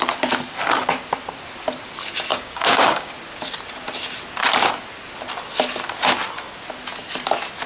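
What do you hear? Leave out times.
Irregular taps, clicks and rustles of hands handling a laminated activity binder and plastic bottle-cap number pieces.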